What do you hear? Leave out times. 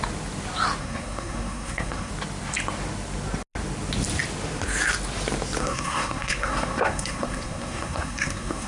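Close-miked biting and chewing of frozen cherries: scattered short, crisp crunches and clicks at an irregular pace, over a steady low hum.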